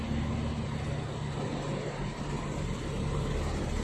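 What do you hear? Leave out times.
Cable-sheathing extrusion line and surrounding factory machinery running: a steady low hum with an even mechanical noise over it.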